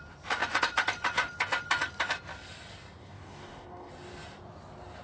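A part rattling and knocking as it slides down inside a patio umbrella's metal pole: a quick run of clicks over a light ringing tone for about two seconds, then it stops.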